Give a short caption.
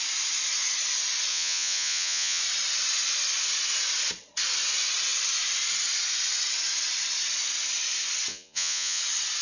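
Gravity-feed spray gun hissing as it sprays activator over hydrographic film floating in the dip tank.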